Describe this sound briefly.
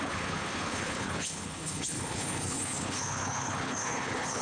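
A steady low motor hum under a noisy background.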